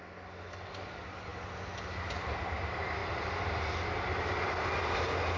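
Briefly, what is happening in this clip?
Concrete mixer truck driving past.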